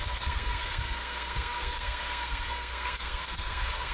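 A few faint computer mouse clicks: two near the start, one about two seconds in, and three close together near the end. Under them runs a steady low electrical hum with a thin high whine.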